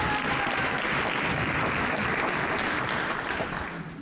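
Audience applauding in a concert hall, building quickly and then dying down near the end.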